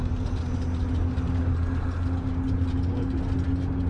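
Bus motorhome's engine running steadily under way, heard from inside the cab: a loud low rumble with a steady drone that sets in right at the start, mixed with road noise.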